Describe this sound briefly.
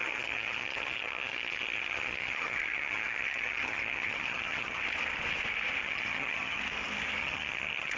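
Bicycle rolling along a dirt trail: a steady rush of tyres on packed earth and leaves, with scattered small clicks and rattles.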